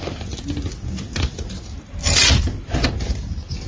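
A hook-and-loop (Velcro) strap being pulled apart: one short rip about two seconds in, amid faint rustling and handling.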